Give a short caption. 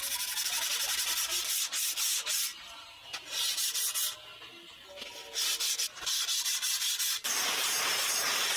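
Edge of a wooden board sanded by hand with a perforated sanding disc.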